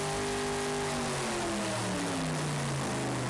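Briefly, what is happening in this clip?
Race engine running loud on an engine dynamometer: a few quick throttle blips.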